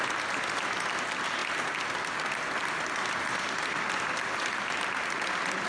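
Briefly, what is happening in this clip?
A large audience applauding: dense, steady clapping that holds evenly without a break.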